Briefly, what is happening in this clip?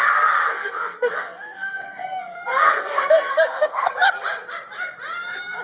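Several people laughing helplessly in fits that swell and fade, the 'holy laughter' of a charismatic revival meeting.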